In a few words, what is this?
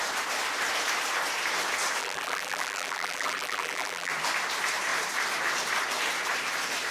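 audience applause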